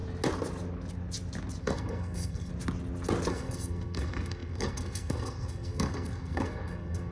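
Tennis rally: sharp pops of racket strings hitting the ball, the two loudest just after the start and about three seconds in, with fainter hits and bounces from the far end of the court between them. A steady low hum runs underneath.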